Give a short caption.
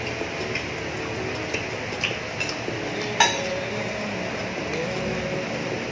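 Chopsticks and a spoon clinking against a glass bowl and plate while eating: a few sharp clinks.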